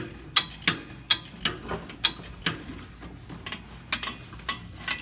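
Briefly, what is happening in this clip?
Hand ratchet wrench clicking as it turns a bolt.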